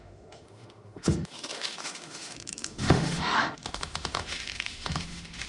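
Crackling and crinkling as a crisp egg-coated flatbread wrap stuffed with chicken is torn apart by hand, a cluster of sharp crackles loudest about three seconds in.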